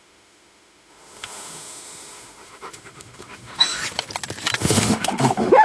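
A Jämthund breathing hard and scuffling among rocks, then barking loudly three times near the end: the short bay barks of a dog holding a badger in its den.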